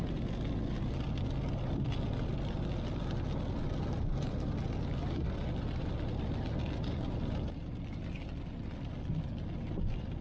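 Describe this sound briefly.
A car driving on a wet road, heard from inside the cabin.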